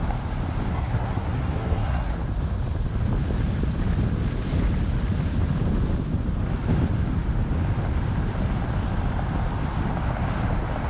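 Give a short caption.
A car being driven.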